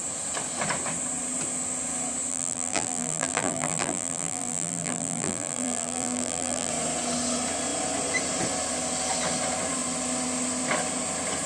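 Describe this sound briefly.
Wheeled excavator's diesel engine running while a rotating stone grab handles boulders, under a steady high hiss, with occasional knocks of rock.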